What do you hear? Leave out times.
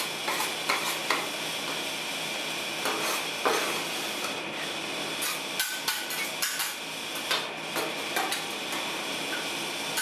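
Handling noise on a frosted steel ice-cream cold plate: a metal spatula scraping and tapping across the frozen surface, and a clear plastic clamshell box crinkling and clicking as it is opened and set down. Many short scrapes and clicks over a steady hiss.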